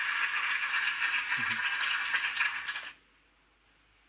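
A steady hissing, rattle-like noise that cuts off suddenly about three seconds in, leaving near silence.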